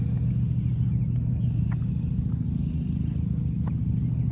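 A steady low mechanical hum, with a couple of faint sharp clicks about two and four seconds in.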